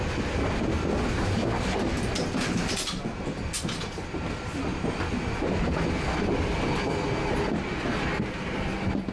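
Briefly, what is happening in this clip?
Footsteps and irregular clattering knocks of people walking along a jet bridge to board an airliner, over a steady rumble.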